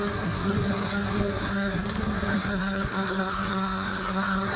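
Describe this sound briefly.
DJI F330 Flame Wheel quadcopter's brushless motors and propellers whining, heard from on board, with several tones that drift up and down in pitch as the throttle changes.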